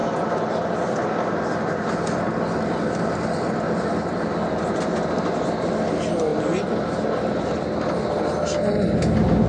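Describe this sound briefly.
Bus engine and road noise heard from inside the cabin while climbing a mountain road.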